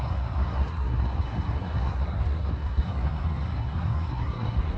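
Wind rushing over the microphone and road rumble from a Lime electric scooter riding steadily, with a faint steady high whine.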